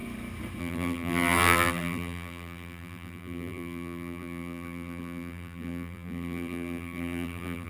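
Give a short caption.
Can-Am Renegade 500 ATV engine at low throttle while wading a shallow creek.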